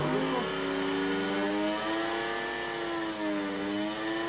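Silver Crest HB830 blender motor switched on and running with its jar empty: a loud motor whine that climbs as it spins up at the start, wavers a little in pitch, and begins to drop right at the end.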